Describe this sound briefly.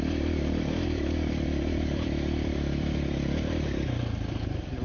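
Husqvarna 501's single-cylinder four-stroke engine being ridden off-road, the revs rising and falling with the throttle.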